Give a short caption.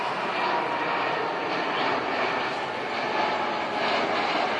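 Boeing 777-300ER's twin GE90 turbofans roaring at climb power as the airliner climbs out after takeoff. A faint whine in the roar slowly falls in pitch.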